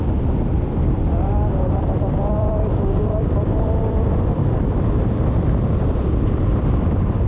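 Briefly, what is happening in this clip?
Steady wind rushing over the microphone, mixed with motorcycle engine and tyre noise, while riding at about 50 to 60 km/h.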